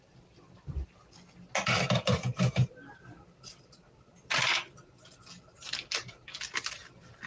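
Clicks and light knocks of kitchen items being handled while cooking, with a cluster of taps about one and a half seconds in, a short rush of noise a little past the middle and scattered lighter clicks near the end.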